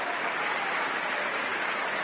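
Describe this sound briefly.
A theatre audience applauding steadily and loudly.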